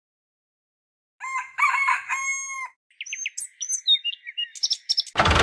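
After more than a second of dead silence, a rooster crows and then birds give a run of short chirps and whistles, with no background noise at all. A louder, steady sound cuts in suddenly just before the end.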